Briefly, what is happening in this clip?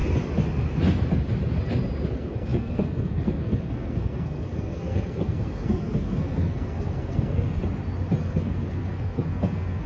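A long container freight train's wagons rolling past, a steady rumble of steel wheels on the rails.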